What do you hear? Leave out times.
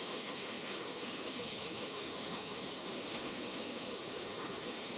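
Sliced onions sizzling in hot oil in a stainless steel pressure cooker, being sautéed and stirred with a wooden spatula: a steady frying hiss.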